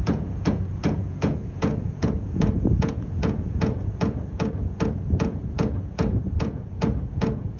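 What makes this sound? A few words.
hammer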